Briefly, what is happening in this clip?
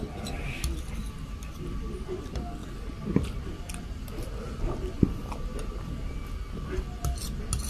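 Metal fork clinking and scraping against a plate of noodles in broth.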